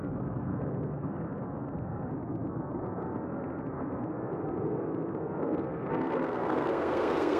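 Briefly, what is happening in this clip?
F-35 fighter jets' turbofan engines roaring at takeoff power.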